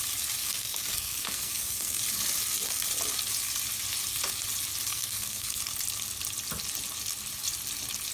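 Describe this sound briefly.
Meat and sliced onion sizzling as they fry in a pot, with a wooden spatula stirring them and now and then clicking against the pot. The hiss is steady throughout.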